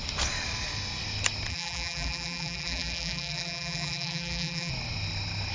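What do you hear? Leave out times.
Steady chorus of night insects such as crickets, several high, even trilling tones held throughout, over a low steady hum.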